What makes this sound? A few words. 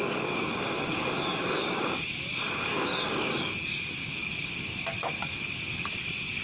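blowtorch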